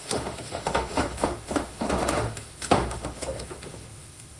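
A steel spoon stirring onion-tomato masala in a steel kadai, scraping and clinking against the pan in an irregular run, with sharper knocks about three seconds in and again near the end.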